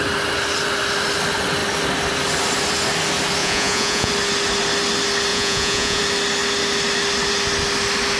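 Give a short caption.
Bauer shop vac running steadily on its blower (exhaust) setting with a constant motor whine, forcing air through the hot tub's plumbing to blow leftover water out of the jets so it can't freeze over winter.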